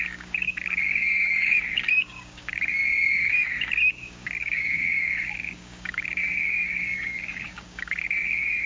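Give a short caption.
Western grebes calling.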